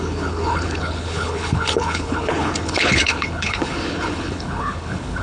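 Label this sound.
brake caliper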